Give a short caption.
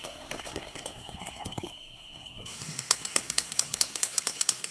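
Water poured from a plastic bottle into an integrated canister stove's cooking cup.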